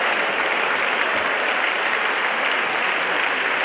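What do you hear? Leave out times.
A large crowd of deputies applauding, a dense, steady clapping that holds at the same level throughout.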